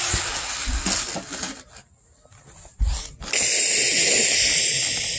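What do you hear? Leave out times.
Two long, steam-like hisses.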